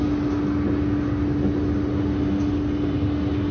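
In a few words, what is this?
machinery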